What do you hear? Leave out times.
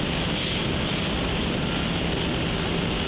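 Steady mechanical running noise of powered pallet roller conveyors and a pallet turntable in a factory hall, with a constant low hum and a few faint clicks.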